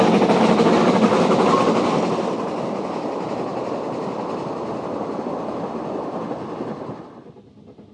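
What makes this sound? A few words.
steam locomotive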